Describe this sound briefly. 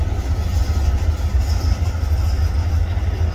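Two diesel locomotives pulling a freight train slowly past, their engines making a steady low rumble.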